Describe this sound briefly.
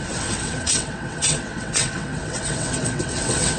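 Sharp clicks and cracks of woody shrub stems being cut as a worker clears among the bushes.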